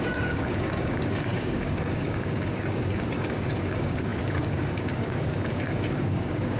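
Cat lapping water from a bowl: a run of small, quick wet clicks over a steady low background noise.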